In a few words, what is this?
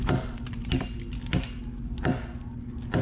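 chopping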